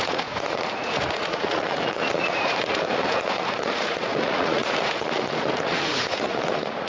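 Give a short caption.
Dense, continuous crackling and banging of many consumer fireworks going off at once, with a few faint whistles.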